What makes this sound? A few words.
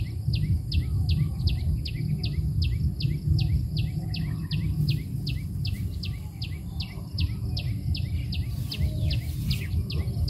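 insect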